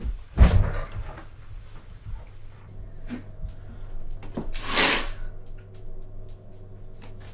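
Venetian blind pulled up with a brief rattling swish about five seconds in, followed by light clicks. A short thump comes about a second in.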